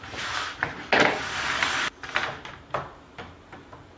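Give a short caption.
Knocks, clicks and a sliding scrape as a Kreg track saw is handled and set in place on its guide rail on a plywood sheet. The saw motor is not running.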